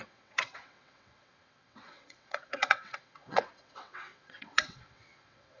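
Scattered light clicks and knocks as the limit switch box's top cover with its indicator dome, and its screws, are handled and set in place on the box.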